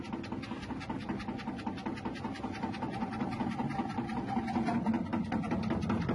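Electric chip-slicing machine running: its 180-watt electric motor hums steadily while the spinning blade slices vegetable pushed down the feed tube, with rapid close-set clicking.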